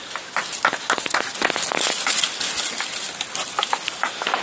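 Puppies rummaging at a plastic multipack of food tubs: rapid, irregular crackling and clicking of plastic, starting about half a second in.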